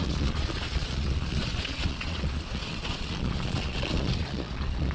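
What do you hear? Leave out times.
Wind rushing over the microphone of a helmet or chest camera while a mountain bike rides fast down a muddy trail, with the tyres rolling through wet mud.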